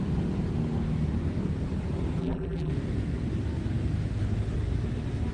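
Steady low rumble of city street traffic, with a faint hiss above it.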